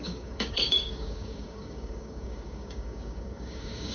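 Metal spoon clinking against ceramic crockery: three quick clinks with a short ring, a little over half a second in, then only faint room hum.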